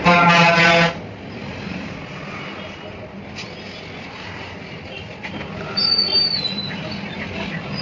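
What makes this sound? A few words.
car horn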